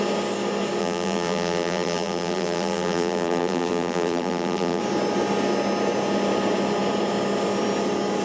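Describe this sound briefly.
ShopBot CNC router spindle running steadily as its bit cuts a profile into the sheet, with the dust-collection vacuum drawing through the hose and dust shoe. It makes a steady whine over an even rush of noise, with no break.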